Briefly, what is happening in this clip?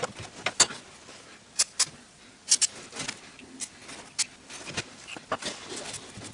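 Socket wrench working a tight bolt loose on an anti-roll bar bushing clamp: scattered, irregular small clicks and metal taps, with nothing steady underneath.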